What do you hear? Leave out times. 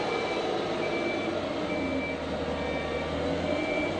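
Engine of a 110-ton Boat Lift travel lift running steadily as the lift drives and steers, with its travel alarm beeping at a regular pace throughout.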